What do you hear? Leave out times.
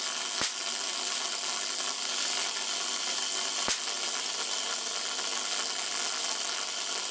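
High-voltage flare corona discharge from a row of blade edges to a metal plate, pulsed by a series spark gap: a loud, steady hissing buzz from the firing spark gap and corona.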